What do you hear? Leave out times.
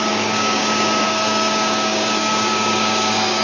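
Oleo-Mac MB 90 backpack power mist blower running steadily: its two-stroke engine at a constant high speed, with the rush of air through the blower tube as it sprays mist.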